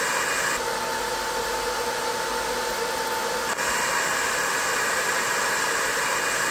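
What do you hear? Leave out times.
Cooling fan on a 20 W Longer diode laser module running steadily, cut back and forth between two setups: with the stock metal fan guard it has a harsh, high-pitched hiss, and with a laser-cut spacer cover fitted that high-pitched harshness is gone, leaving a steadier, lower tone.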